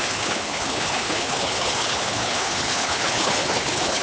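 Water pouring in a strong cascade from an inlet into a concrete fish pond: a steady, loud rushing and splashing.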